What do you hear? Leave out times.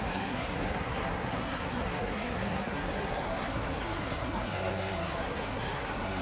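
Engine and propeller of a self-launching motor glider, mounted on a raised pylon behind the cockpit, running steadily as the glider moves along the airfield under its own power.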